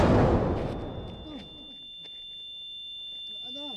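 A sudden loud crash, a car hitting a person, dying away over about a second and a half. It is followed by a steady high-pitched ringing, like ringing ears, that slowly grows louder, with a faint voice calling near the end.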